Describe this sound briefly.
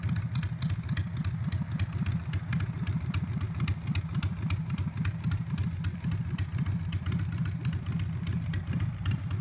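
Custom Harley-Davidson bobber's V-twin engine idling steadily.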